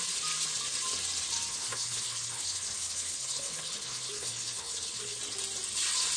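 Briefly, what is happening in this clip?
Boneless chicken thighs going into hot olive oil in an Instant Pot on high sauté.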